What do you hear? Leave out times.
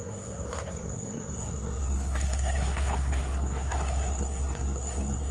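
Water splashing and sloshing as Labrador puppies swim.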